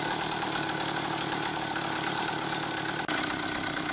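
Soviet D8 moped engine, a small single-cylinder two-stroke, idling steadily at very low revs that will not rise, which the owner suspects is a carburettor fault. The sound breaks off for an instant about three seconds in, then carries on.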